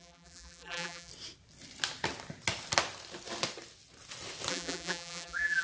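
Clear plastic wrap crinkling and crackling as it is pulled off a car-audio subwoofer. A short squeak falls in pitch near the end.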